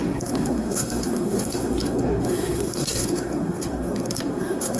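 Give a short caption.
Close-up eating sounds: chewing and crunching of pan-fried galunggong (round scad).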